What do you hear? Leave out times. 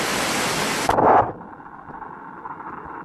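Steady rushing of a mountain stream's cascade.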